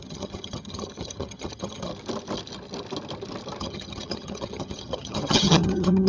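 Sailboat anchor windlass hauling in chain, the links clattering quickly and steadily over the gypsy and bow roller as the anchor is raised. A louder bang comes near the end.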